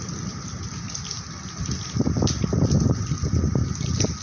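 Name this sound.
rain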